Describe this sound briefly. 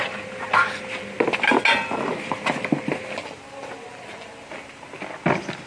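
Clattering and sharp knocks of hard plastic being handled: a knapsack sprayer tank bumping against a workbench.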